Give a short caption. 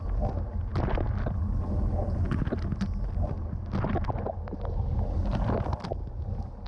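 Dishwasher wash cycle heard from inside the tub: a steady low pump hum under water spraying onto the dishes and splashing against the camera housing.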